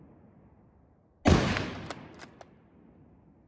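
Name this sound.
rifle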